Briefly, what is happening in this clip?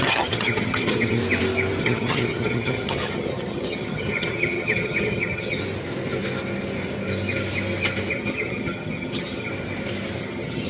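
Outdoor ambience: short high chirps over a steady low hum.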